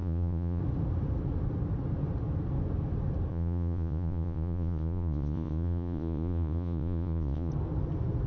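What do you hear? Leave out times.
Steady low road rumble of a car cruising at freeway speed, heard from inside the cabin: tyre and engine noise.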